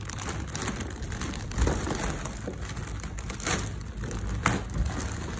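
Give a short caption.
Clear plastic wrapping crinkling and rustling irregularly as hands handle and pull at it, with a few sharper crackles.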